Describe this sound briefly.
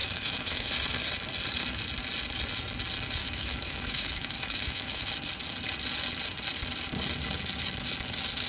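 Electric arc welding on steel plate: the arc's steady crackle and sizzle, going on without a break.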